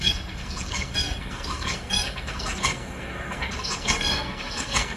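Finches calling: a quick run of short chirps, about three or four a second, with several louder ones standing out.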